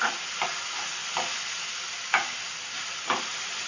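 A steel slotted spatula stirring softened tomatoes and onions in a black kadai, clinking sharply against the pan about six times over a steady faint sizzle of frying.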